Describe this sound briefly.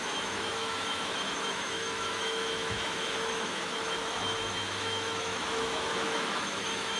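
Hoover WindTunnel Rewind bagless upright vacuum cleaner, a 12-amp model, running steadily at full power: a steady whine over the rush of air. It is pushed back and forth over a bare hardwood floor, with no carpet and no dirt to pick up.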